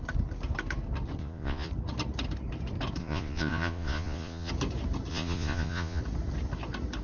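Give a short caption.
Wheel nut being spun onto its stud by hand on a car's alloy wheel: a run of small, irregular metallic clicks and ticks as the nut turns and seats. A low steady rumble sits underneath.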